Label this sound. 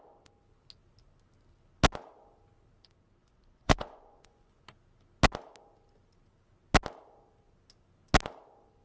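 pistol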